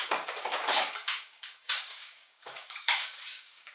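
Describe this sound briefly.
Plastic reptile-terrarium accessories and their packaging being handled and unwrapped: an irregular run of crinkles, light clatters and sharp clicks.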